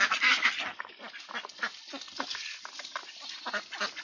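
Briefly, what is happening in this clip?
A flock of domestic ducks quacking loudly and continuously, many birds calling over one another.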